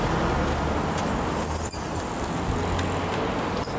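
Steady street traffic noise. A short, sharp, high-pitched squeak comes about one and a half seconds in.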